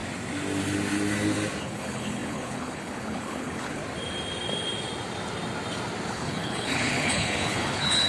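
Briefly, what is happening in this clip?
Urban road traffic.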